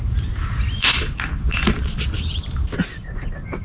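Rubber door seal being forced by hand into the steel track of a roller door: two short, sharp scraping squeaks about a second in and just under two seconds in, with a few smaller clicks and rattles after. The seal is jamming in the track.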